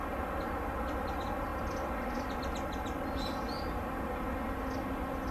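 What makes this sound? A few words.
ship engine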